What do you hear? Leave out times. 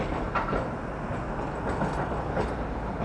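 City traffic heard from a moving bicycle: cars and trams going by, with wind buffeting the microphone in a strong headwind.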